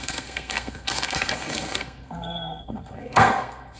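Knife cutting through a raw salmon fillet on butcher paper: a quick run of clicks and scrapes as the blade works through the fish and taps the counter beneath the paper. A sharp knock about three seconds in is the loudest sound.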